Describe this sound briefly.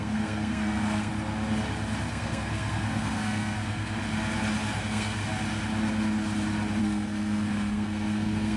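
Fortschritt E 281C self-propelled forage harvester and a Massey Ferguson tractor at work harvesting grass for silage: steady diesel engine running under load, with the harvester's chopper and blower.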